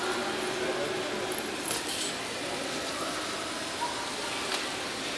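Steady background murmur of many voices in a large hall, with a few light clinks.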